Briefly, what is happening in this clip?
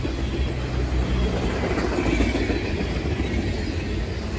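Freight cars of an intermodal train, refrigerated boxcars and double-stack container well cars, passing close at speed: a steady, loud rumble and rattle of steel wheels on the rails.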